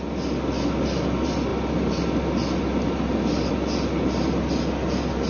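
Aerosol can of Tamiya fine primer spraying a primer coat onto a diecast body: a steady hiss.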